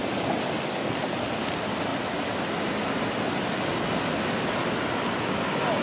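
Steady rushing and splashing of a large fountain's water jets, mixed with passing city traffic.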